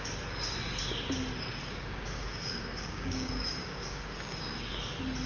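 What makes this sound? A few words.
insects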